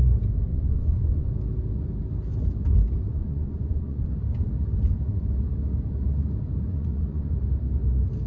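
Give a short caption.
Porsche 911 Carrera (991.2) twin-turbo flat-six and road rumble heard on board while driving.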